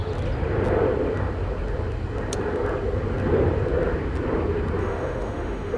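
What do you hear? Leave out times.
Micro FPV quadcopter with 1204 5000KV motors on 3S buzzing steadily at a distance as it cruises, the propeller hum swelling and fading a little, over a low rumble.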